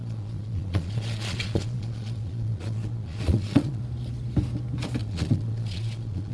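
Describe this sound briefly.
Paperback books being handled: rustles and a series of soft knocks as one book is put down and the next picked up, over a steady low hum.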